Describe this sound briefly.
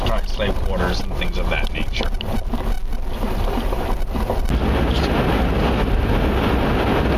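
Inside a moving car.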